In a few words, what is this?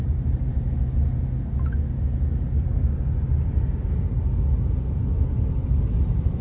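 car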